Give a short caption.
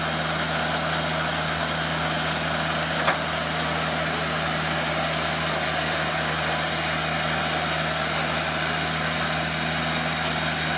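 TimberKing 2000 bandsaw mill's engine running steadily, not under cutting load.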